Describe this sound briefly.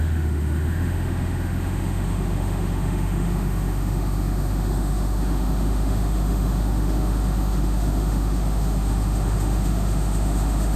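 A Ford V-10 engine on an Orchard Rite frost-protection wind machine running steadily with a low drone, just after being started by the remote auto start. A thin whine dips.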